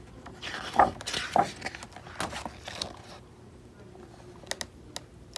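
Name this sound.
book page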